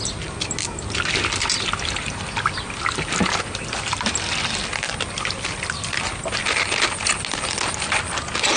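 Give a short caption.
Leafy vegetables washed by hand in a steel basin of water: splashing, wet leaves rustling and small knocks against the basin.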